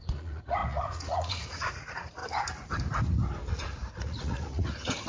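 Dogs panting close by, with a few short, high vocal sounds, about a second and two seconds in.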